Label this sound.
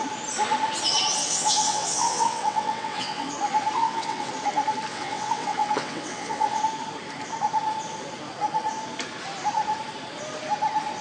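bird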